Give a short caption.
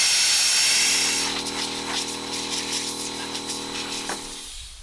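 Angle grinder cutting into black Marquina marble: a loud, steady grinding hiss.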